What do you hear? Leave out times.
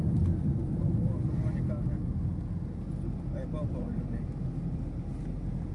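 Steady low engine and road rumble of a car driving, heard from inside the cabin.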